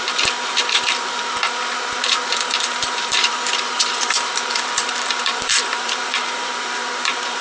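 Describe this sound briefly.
Irregular light clicks and taps of small metal and plastic cordless-drill parts being unscrewed with a screwdriver and handled. A faint steady hum runs underneath.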